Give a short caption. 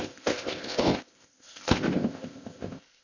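Footsteps crunching and rustling through dry leaf litter and bamboo undergrowth, coming in irregular bursts with short pauses.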